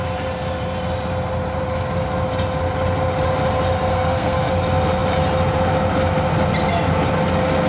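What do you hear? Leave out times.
TGM6A diesel-hydraulic shunting locomotive hauling a freight train, running steadily and growing louder as it approaches and passes.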